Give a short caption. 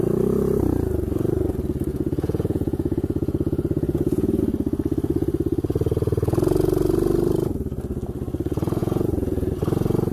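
Engine of a 125 cc ATV with a manual gearbox, ridden off-road under load. It runs loud and continuously, its pitch rising and falling again and again as the throttle is worked.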